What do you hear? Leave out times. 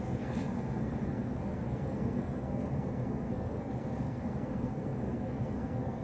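Steady hum and hiss inside a stopped electric commuter train car, its onboard equipment running while the train stands still.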